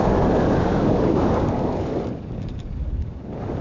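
Two-stroke Moster 185 paramotor engine cutting out in flight, its sound falling away over about two seconds and leaving a low rumble of wind. The engine has died because the kill switch was hit, as the pilot thinks.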